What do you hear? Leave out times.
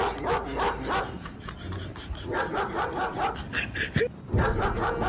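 Recorded dog barking, many quick barks in a row, played back through a Bluetooth speaker.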